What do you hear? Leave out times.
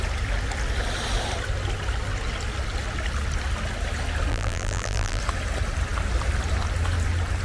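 Shallow river running over a stony riffle: a steady rushing of water, with a steady low rumble underneath.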